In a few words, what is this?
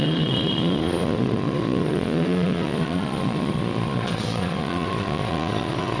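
traffic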